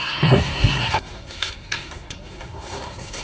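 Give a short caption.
Scattered knocks and clicks of hand work.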